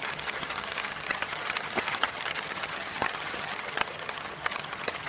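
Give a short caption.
Steady hiss of water with dense, fine pattering ticks throughout.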